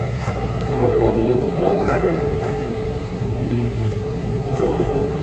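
A dog barking in the ring, in one bout about half a second in and another near the end, over the steady crowd noise of a large indoor hall.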